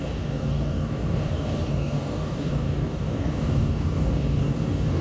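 Steady low hum of running machinery with a constant low drone.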